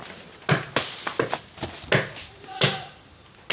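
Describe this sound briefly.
Machete chopping at the fronds of a felled coconut palm.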